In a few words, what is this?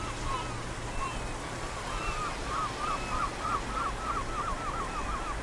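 surf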